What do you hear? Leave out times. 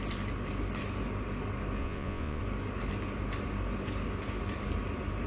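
Plastic 3x3 puzzle cube being turned by hand.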